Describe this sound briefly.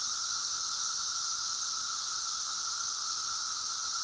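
Chorus of periodical cicadas (Magicicada) in a mass emergence: a loud, steady, unbroken drone, a lower droning tone with a higher hiss layered over it.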